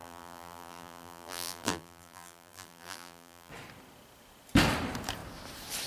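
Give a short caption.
Dry-tooling ice axes knocking and scraping against the holds and wall.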